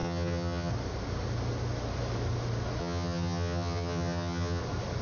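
Amtrak Southwest Chief passenger train running, heard from on board: a steady low hum over an even rumble, with no breaks or changes.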